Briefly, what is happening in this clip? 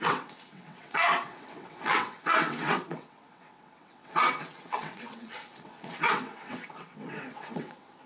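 A puppy and a young dog play-fighting: short, sharp barks at irregular intervals, singly or in quick pairs, with quieter sounds between.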